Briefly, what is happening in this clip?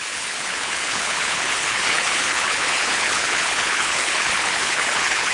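The last sung chord of a children's choir dies away.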